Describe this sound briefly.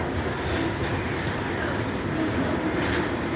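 Škoda 15Tr03/6 trolleybus heard from inside while moving.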